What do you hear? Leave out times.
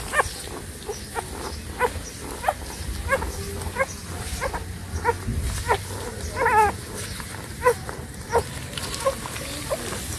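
Newborn puppies squeaking and whimpering while they nurse, many short high calls scattered irregularly.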